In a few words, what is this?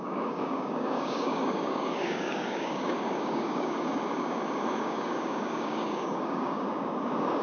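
camping stove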